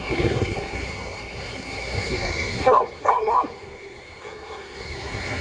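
A dog barking three quick times about halfway through, over a steady high-pitched tone that runs throughout.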